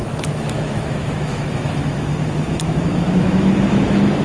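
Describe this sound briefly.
Steady low vehicle rumble heard at a distance.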